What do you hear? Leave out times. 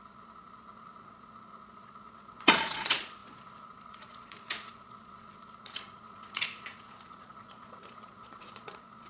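Blu-ray discs and a plastic Blu-ray case being handled: about ten scattered clicks and taps.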